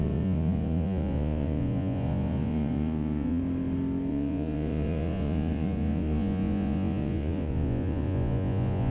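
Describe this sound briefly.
BMW E30 race car engine heard from inside the cabin under hard acceleration.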